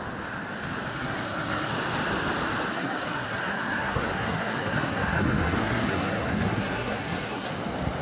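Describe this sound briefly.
Small waves breaking and washing up a sandy beach: a steady hiss of surf, with wind buffeting the microphone.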